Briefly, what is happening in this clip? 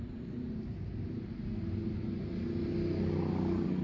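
Car engine running.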